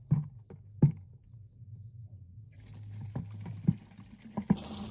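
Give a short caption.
Water running from the tap of a plastic water tank into a plastic bucket.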